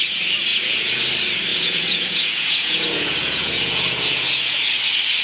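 A large flock of common mynas (Indian mynas) at their dusk roost, calling all at once: a dense, loud din of overlapping shrill calls and chatter. A low engine hum from a passing vehicle swells and fades in the middle.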